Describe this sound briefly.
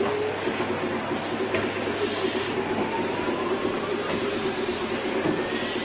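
Canister vacuum cleaner running steadily while its nozzle is worked over a rug, with a few light knocks as the machine is dragged across.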